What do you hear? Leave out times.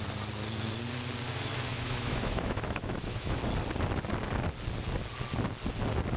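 Multirotor drone's electric motors and 15x5.5 propellers running steadily in flight, heard from a camera on the frame: a constant low hum under a high whine.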